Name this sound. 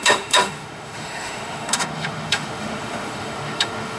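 ratchet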